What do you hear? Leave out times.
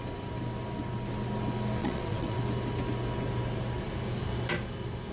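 Steady electrical mains hum with a few sharp clicks and taps from hands working the drive's front panel and screws.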